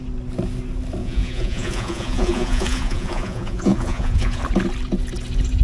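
Kayak on moving water: a steady low hum with water sloshing and scattered light knocks against the hull. Heavy low rumbles of wind on the microphone come in near the end.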